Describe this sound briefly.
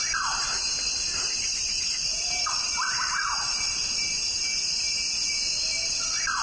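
Steady high chirring of an insect chorus.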